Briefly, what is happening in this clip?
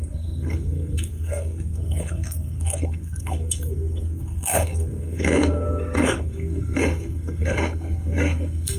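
Someone chewing and crunching snack chips close to the microphone.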